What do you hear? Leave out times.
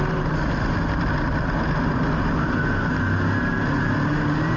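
Vehicle engines running steadily, their pitch wavering up and down a little.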